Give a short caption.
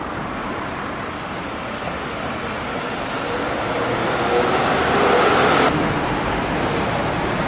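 Road traffic: a steady street rumble with four vehicles passing close by, each swelling and fading away.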